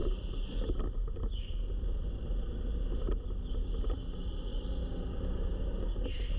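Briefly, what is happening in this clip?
Go-kart running at speed around a track: a steady motor sound under a heavy low rumble of vibration and wind on the onboard camera's microphone, with a few brief sharp clicks.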